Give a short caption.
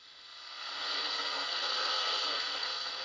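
Recorded car engine under load pinking (pre-ignition), a rattle like a bag of nails, played back from a flexi-disc through a small portable record player's speaker.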